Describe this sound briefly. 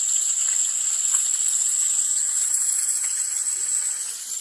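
Whole tilapia frying in hot oil in a frying pan on a portable gas stove.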